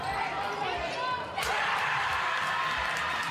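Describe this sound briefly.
A basketball dribbled on a hardwood gym floor amid game action, with many short high squeaks from sneakers on the court.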